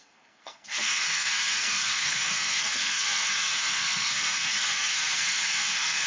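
Hair dryer running: a loud, steady rushing hiss of blown air that starts abruptly about half a second in.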